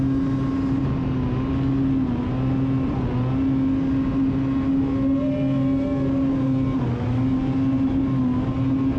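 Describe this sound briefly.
Arctic Cat M8000 snowmobile's 800 two-stroke engine.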